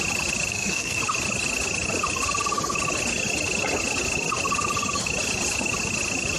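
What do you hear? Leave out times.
Insect chorus.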